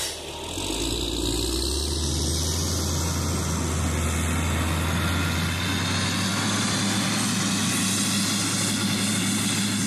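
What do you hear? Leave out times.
Caterpillar 120K motor grader's diesel engine working under load as the blade pushes soil into a pipe trench.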